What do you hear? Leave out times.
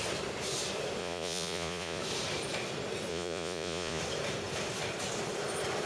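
Container wagons of a long intermodal freight train rolling steadily past, a continuous rumble with wheels clicking over the rail joints.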